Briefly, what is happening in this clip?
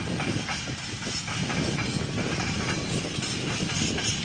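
A long freight train of empty flat wagons rolling past, with a steady noise of wheels on rails.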